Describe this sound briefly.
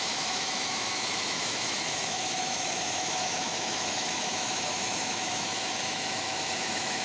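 A grinding wheel running against a cement mill's rotating steel tyre, dressing its surface: a steady, unbroken grinding noise with a constant whine, over the hum of the grinder's electric motor and the mill.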